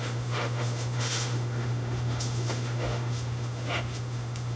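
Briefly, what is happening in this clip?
Dogs moving about and panting, over a steady low hum.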